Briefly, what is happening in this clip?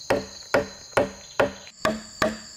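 Blade being knocked into a green bamboo tube with a wooden mallet to chisel out a hole: sharp knocks in quick runs of four or five, each with a short hollow ring from the tube. Insects drone steadily and high-pitched throughout.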